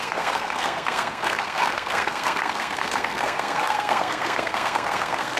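Large audience applauding, a steady dense clapping of many hands.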